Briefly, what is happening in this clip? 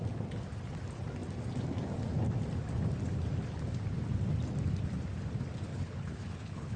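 Steady rain falling.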